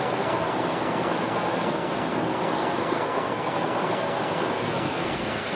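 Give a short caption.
Motorboat engine running steadily under way, an even hum with the rush of water from the hull and bow wave.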